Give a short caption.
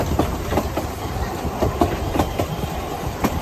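Narrow-gauge train running along the track.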